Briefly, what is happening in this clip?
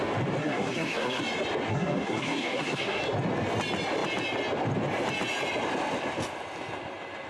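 Electric locomotive and double-deck InterCity coaches passing close, the wheels clattering rhythmically over rail joints.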